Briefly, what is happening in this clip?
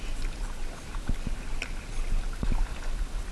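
Kayak paddling: the paddle blade dips and splashes in the water, with small knocks on the hull, over a steady low rumble.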